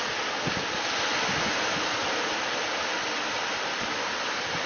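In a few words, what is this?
surf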